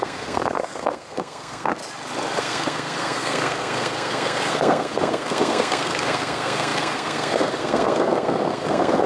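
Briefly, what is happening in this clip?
Bike ridden along a rough concrete lane.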